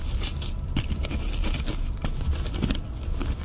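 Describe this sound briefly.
Wood fire crackling and snapping with scattered sharp pops, as breadfruit roast whole in the embers.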